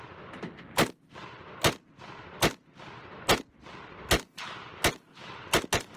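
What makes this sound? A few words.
rifle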